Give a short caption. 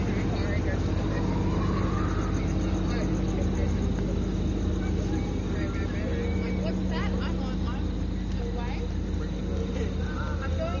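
Steady low rumble of motor-vehicle traffic with a constant hum, and faint voices now and then.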